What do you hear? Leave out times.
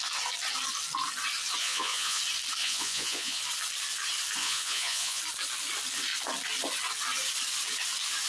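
Onions, green chillies and curry leaves sizzling in hot oil in a kadai.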